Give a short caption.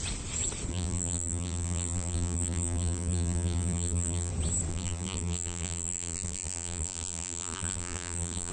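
Outdoor rural ambience.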